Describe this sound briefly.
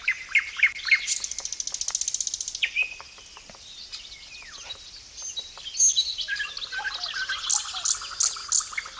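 Wild songbirds singing in woodland.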